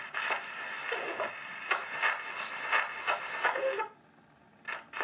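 Acoustic gramophone needle set down on a spinning shellac disc: loud surface hiss and crackle with faint snatches of the record's opening. The sound drops out for under a second near the end, then resumes.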